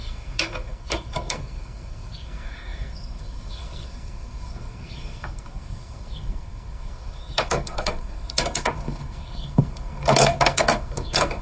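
Sharp metallic clicks and clinks from a steel spare-wheel-carrier bracket and its fittings being handled and offered up against a Land Rover Defender's rear door, a few at first and then quicker clusters near the end, the loudest about ten seconds in. Birds chirp faintly behind.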